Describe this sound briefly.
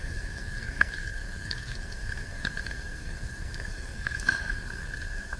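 Muffled underwater ambience picked up by a submerged camera: a constant high-pitched tone over a low rumble, with scattered faint clicks.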